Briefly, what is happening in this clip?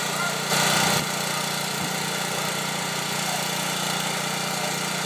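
Steady drone of fire trucks' diesel engines running.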